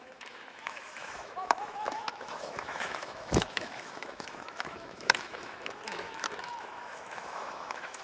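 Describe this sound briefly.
Ice hockey play on the rink: skate blades scraping and sticks clicking on the puck and ice.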